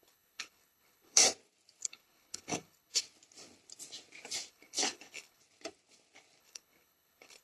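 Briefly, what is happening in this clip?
Sparse light clicks and knocks.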